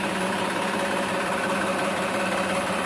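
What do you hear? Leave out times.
Tafe 9500 tractor's turbocharged diesel engine running steadily.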